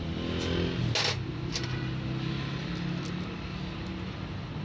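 Small metal parts clicking as a cover and screw are fitted by hand onto a diesel fuel pump head, with one sharp click about a second in and a few lighter ones. Under them runs a steady low mechanical hum.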